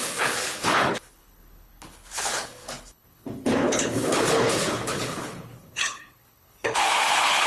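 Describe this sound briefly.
Thin sheet metal being flexed and handled at a workbench: wobbling, rattling and clanks, in short stretches that break off abruptly.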